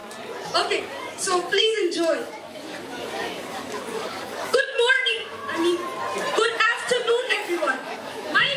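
Several people talking at once: a chatter of voices.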